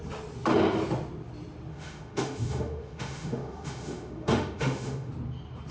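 Household cleaning in a kitchen: a few sharp knocks and clatters, the loudest just under a second in and others about two and a half and four and a half seconds in, among short swishing strokes.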